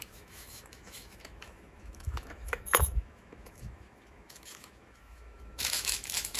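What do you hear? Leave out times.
Small-object handling: a few light metallic clicks and clinks.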